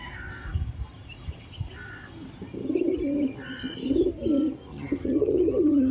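Fantail pigeons cooing, a run of wavering coos starting about two and a half seconds in, with faint higher chirps around them.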